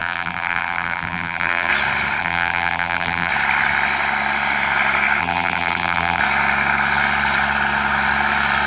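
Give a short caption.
New Holland 7840 tractor's diesel engine running steadily under load while pulling an 18-disc harrow through dry ground, growing louder as the tractor comes closer.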